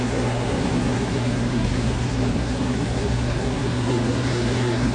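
Steady drone of running machinery heard through water, with a low even hum under a wash of noise; it starts and cuts off abruptly.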